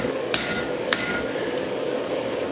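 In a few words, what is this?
blacksmith hammer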